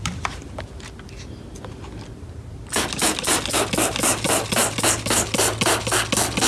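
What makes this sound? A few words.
spray bottle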